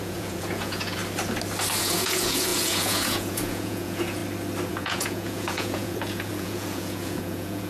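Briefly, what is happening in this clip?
Soft plastic mayonnaise pouch squeezed over a salad.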